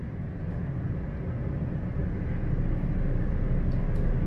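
Steady hum and rushing noise of a Toronto subway train standing at the platform with its ventilation running, growing slightly louder about two seconds in.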